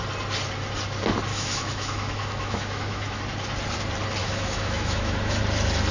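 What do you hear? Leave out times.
Steady machine hum from packaging machinery.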